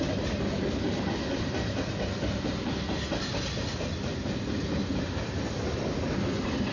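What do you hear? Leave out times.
Train cars rolling past steadily, wheels clicking over the rail joints, with a few short high-pitched wheel squeals.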